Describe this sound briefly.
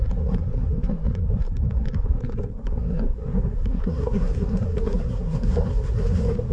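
Cyclocross bike ridden over rough off-road ground: a loud, steady rumble of wind on the microphone and tyres, with many small knocks and rattles from the bike.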